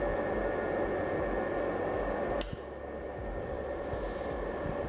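Six-pole AIR-100L6 induction motor with split windings running on a test bench under three inverter controllers: a steady hum with a high, thin whine. About two and a half seconds in there is a click and the sound drops abruptly, the whine stopping and a lower, softer noise remaining.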